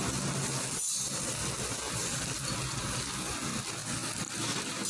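Metal roasting skewers clinking over a charcoal grill: one sharp clink about a second in and a lighter one near the end, over a steady hiss.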